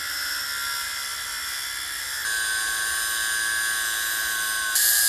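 Small high-speed rotary power tool cutting off a crimped, non-removable factory hose clamp on a motorcycle radiator hose. It makes a steady high whine that shifts pitch and grows louder about two and a half seconds in, then louder again near the end.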